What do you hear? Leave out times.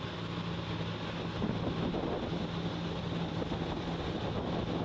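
Pontoon boat's engine running steadily at cruising speed, a low even hum under heavy wind buffeting the microphone and water rushing past the hull.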